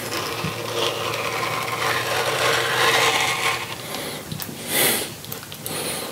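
A knife cutting and scraping along a raw aloe vera leaf: a faint, continuous scraping for about four seconds, then a short rasp about four and a half seconds in.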